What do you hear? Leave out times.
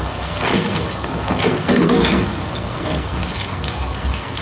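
Hot frying oil dripping and trickling from a perforated skimmer full of batter-fried chicken back into the pot, with the oil crackling faintly.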